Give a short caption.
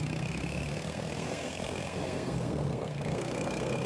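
Motorcycle engine running under way, its pitch rising and falling with the throttle, mixed with wind rushing over the microphone.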